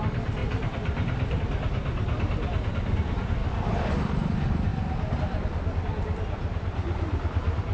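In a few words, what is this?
traffic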